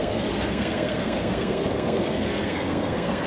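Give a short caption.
Freight train cars rolling past close by: a steady, loud rumble of steel wheels on rail with a faint thin squeal and a few brief knocks.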